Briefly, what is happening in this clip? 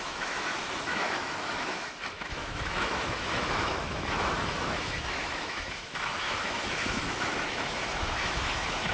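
Elan skis sliding and scraping over packed snow during a downhill run: a continuous hiss that rises and falls. Wind buffets the camera microphone with low rumbles now and then.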